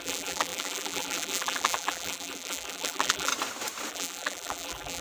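Dry bamboo leaves and litter rustling and crackling as a hand clears them away from the base of a bamboo clump, with scattered small crackles over a steady hiss.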